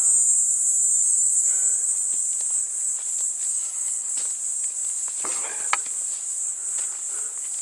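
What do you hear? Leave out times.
Steady, high-pitched insect chorus running throughout. Footsteps crunch on dry pine needles and twigs over it.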